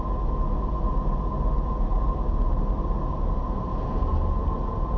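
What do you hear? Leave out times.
Steady road and engine noise inside a moving car: a low tyre-and-engine rumble on tarmac, with a faint steady whine above it.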